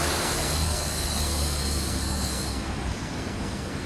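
Steady city street noise: a low traffic rumble under a high hiss that eases near the end.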